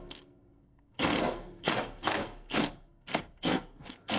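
Impact wrench hammering in a string of short trigger pulls, about eight quick bursts, loosening the pitch stop bolts.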